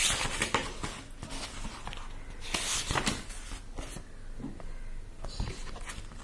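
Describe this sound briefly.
Paper pages of a children's activity book being turned and handled.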